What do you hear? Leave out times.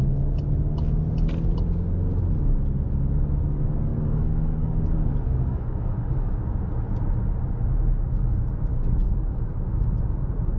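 Škoda Kodiaq's 2.0 TDI four-cylinder turbodiesel and tyre rumble while driving, a steady deep drone.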